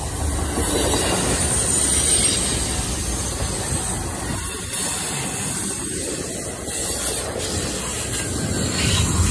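Double-stack intermodal freight train's well cars rolling past at close range, a steady loud noise of steel wheels on the rails.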